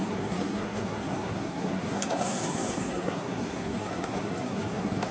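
Small cue lathe running steadily, turning a pool cue butt as Irish linen wrap is wound onto it. Brief high hissing comes twice, about two seconds in and again near the end.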